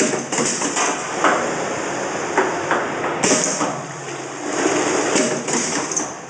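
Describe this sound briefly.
Pneumatic piston paste-filling machine cycling: several short bursts of compressed-air hiss from its valves and cylinders, with sharp knocks and clicks of the pistons moving between them.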